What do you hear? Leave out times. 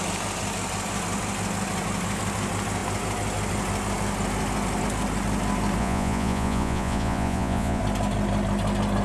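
1957 Ford Fairlane 500's Thunderbird Special V8 idling steadily.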